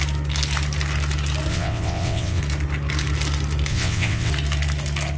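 Plastic packet of laksa paste crinkling as it is squeezed out over a pot of boiling broth, with crackly bubbling and a steady low hum underneath.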